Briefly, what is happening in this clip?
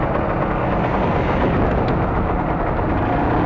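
Scooter engine running while riding, under a heavy rumble of wind on the microphone.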